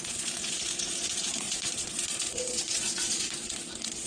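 Stick of butter melting and sizzling in a hot cast-iron skillet, with a steady hiss and many small crackling pops.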